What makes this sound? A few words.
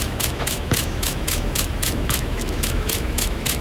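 fishing reel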